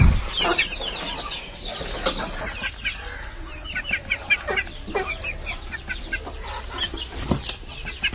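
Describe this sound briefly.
Aseel chickens calling with many short, repeated clucks and a few higher chirps.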